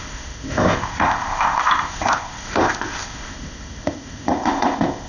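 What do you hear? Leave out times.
Kitchen utensils knocking against a ceramic mixing bowl: a silicone spatula working crumbly tart dough, with scattered knocks.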